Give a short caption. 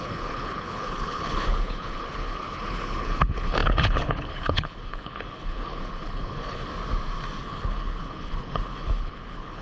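Rushing whitewater of a mountain river rapid heard from a kayak, with wind on the microphone.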